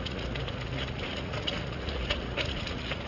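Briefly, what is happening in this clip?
A bicycle riding along a paved trail, heard from a handlebar-mounted camera: a steady low rumble of tyres and wind.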